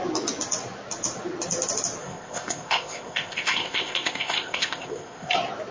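Computer keyboard being typed on in quick, irregular runs of keystrokes, with one louder click right at the start.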